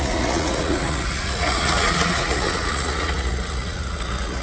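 Märklin Z-scale class 194 'Crocodile' electric model locomotive running along the track: a steady whir of its small motor and its wheels on the rails, a little louder about two seconds in.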